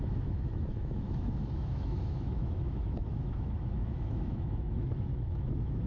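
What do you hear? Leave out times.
Steady wind noise buffeting the microphone of a camera mounted on a road bike riding at speed, a constant low rumble and rush.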